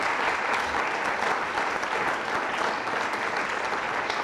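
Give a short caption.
Audience applauding.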